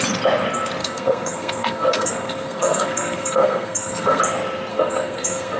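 Soft rustles and scrapes of potting soil being pressed into black plastic nursery pots, with a few light knocks of a plastic pot being picked up. Short high bird chirps repeat in the background over a faint steady hum.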